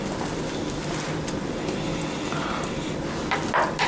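A wooden spatula scrapes soft cream cheese out of a glass bowl with faint squishing. Near the end comes a quick run of about five sharp knocks as the spatula and bowls clack together.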